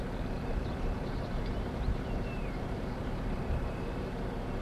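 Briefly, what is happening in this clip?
A vehicle engine idling steadily, with a few short, high chirps above it now and then.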